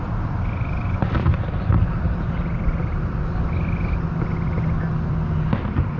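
Distant fireworks shells bursting, heard from about 4,000 feet away: five sharp bangs, three close together about half a second in and two more near the end, over a steady low background rumble.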